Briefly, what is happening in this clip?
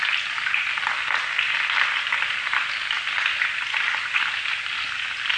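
Goose roasting in a covered glass roasting dish.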